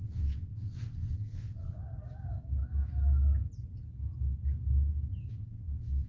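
A chicken clucking, a short run of calls about two seconds in, over a steady low hum.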